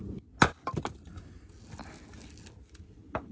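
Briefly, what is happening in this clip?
Hatchet striking and splitting firewood on a log chopping block: a handful of sharp wooden chops at uneven intervals.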